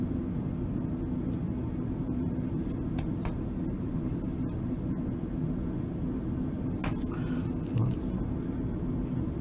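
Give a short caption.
A few light clicks and taps of the LED cube's plastic LEDs and leads being handled and pressed onto its circuit board.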